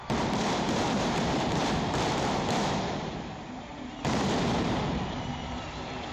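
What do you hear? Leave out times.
Indoor arena pyrotechnics firing over an ice rink.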